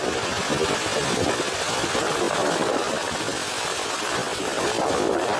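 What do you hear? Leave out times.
Ocean surf breaking over volcanic rock ledges and pouring off them, with wind buffeting the microphone: a continuous rushing that rises and falls.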